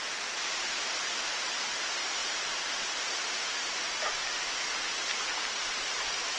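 A tall waterfall's falling water, heard from near its foot: a steady, even rush.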